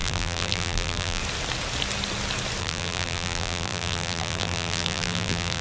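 Rain falling steadily, an even hiss dotted with many small sharp raindrop ticks.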